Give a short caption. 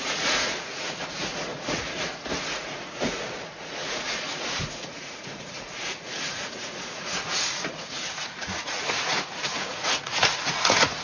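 Cardboard box and packing material rustling and scraping as a large parcel is unpacked by hand, with scattered small knocks and crackles.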